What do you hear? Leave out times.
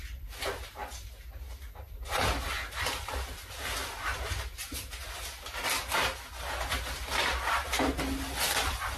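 Rustling of packaging and light knocks and clatter of model-aircraft kit parts being unpacked and handled on a workbench.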